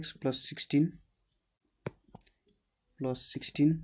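A person speaking in short phrases, with a pause in the middle broken by one sharp click about two seconds in and a few faint ticks after it.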